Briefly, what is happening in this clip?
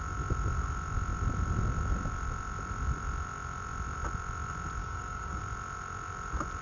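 Low, uneven rumble of wind buffeting the microphone, with a steady high-pitched whine underneath.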